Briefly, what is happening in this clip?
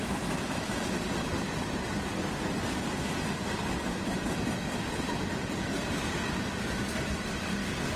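Freight cars of a passing train rolling over a grade crossing: a steady, loud rumble and clatter of wheels on rail.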